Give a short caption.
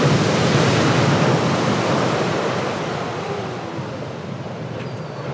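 Ocean waves breaking at a reef break.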